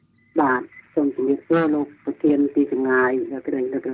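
Speech: a call-in listener's voice over a phone line, starting about half a second in after a faint steady high tone.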